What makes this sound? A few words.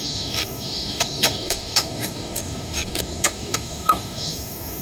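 cicada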